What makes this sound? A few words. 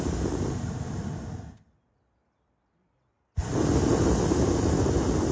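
balloon burner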